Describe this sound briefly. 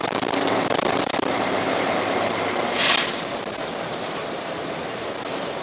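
Karosa B732 city bus's diesel engine heard from inside the passenger cabin, pulling hard uphill.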